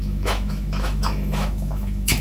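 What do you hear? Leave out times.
Close-up mouth sounds of eating spicy Isan papaya salad with shrimp and vegetables.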